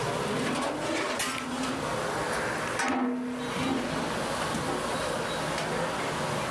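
Chicken legs deep-frying in a kadai of hot oil, a steady loud sizzle. A few sharp knocks, the loudest about two and a half seconds in with a short ring.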